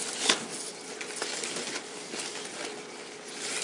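Flax strips rustling and scraping against each other as they are pushed and pulled through a woven basket by hand, with a sharper click about half a second in.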